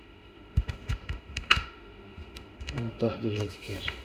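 Sharp clicks and taps of multimeter probe tips against the switch's metal pins and the circuit board, about half a dozen in quick succession in the first half.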